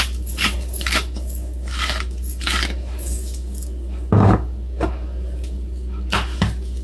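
Peppercorn grinder being turned over a bowl, grinding with even clicks about twice a second that stop after a second or two; a single loud knock about four and a half seconds in, then a few light clicks and taps near the end.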